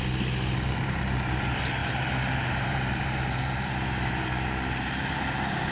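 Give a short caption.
Diesel farm tractor engines running steadily as they pull loaded sand trailers through soft sand, a continuous low drone.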